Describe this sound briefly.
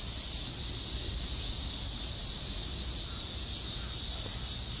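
A steady, high-pitched chorus of insects from the trees.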